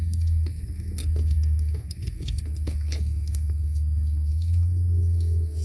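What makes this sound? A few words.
vehicle rumble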